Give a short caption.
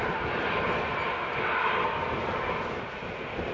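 Airbus A320-214's CFM56 turbofan engines running at taxi power as the jet rolls slowly: a steady jet rumble and hiss with a faint whine.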